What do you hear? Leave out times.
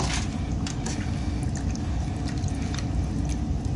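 Marinated chicken wings being laid one by one into a foil-lined, oiled baking pan: soft wet handling sounds and scattered light taps.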